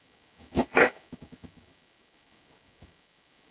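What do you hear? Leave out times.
A few sharp knocks and clacks of limes and kitchen utensils being handled on a work surface.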